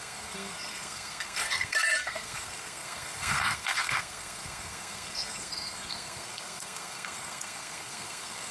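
A cola bottle being handled: a sudden sharp noise about two seconds in, then a shorter rustling noise around four seconds. Insects sound steadily in the background.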